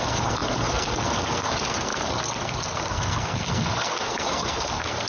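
Running water trickling and splashing steadily, with many small drips and splashes.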